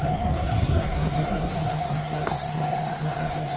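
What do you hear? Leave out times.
Open-air ambience at a rural station with no train sound yet: a steady high insect buzz and a steady thin tone run throughout.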